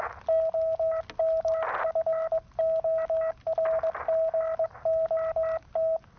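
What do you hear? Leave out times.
Morse code (CW) received on a (tr)uSDX QRP transceiver.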